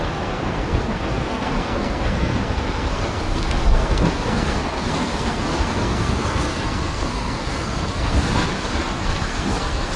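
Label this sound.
spray can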